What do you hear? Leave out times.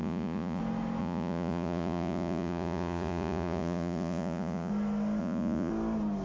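2003 Nissan 350Z's 3.5-litre V6, heard inside the stripped, caged cabin, running hard at full throttle on a race track with its pitch climbing through the revs.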